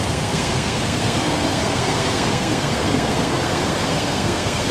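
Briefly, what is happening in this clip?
HSBC Rain Vortex, an indoor waterfall pouring from an opening in the roof into a basin below, making a steady rushing hiss of falling water.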